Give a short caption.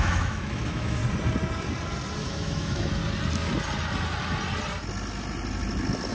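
Diesel tractor engine running steadily.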